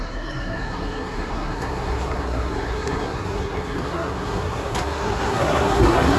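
Audi A5's electric radiator cooling fan running at full speed, a steady roaring rush that grows louder toward the end, with two low thumps about six seconds in. The fan running flat out is a symptom of the engine control unit (Bosch MED17.1) being killed by a reverse-polarity battery jump.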